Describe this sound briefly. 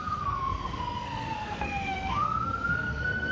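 Airport crash tender's siren wailing: a slow tone that falls, snaps back up, rises and falls again, over a low rumble as the truck drives past.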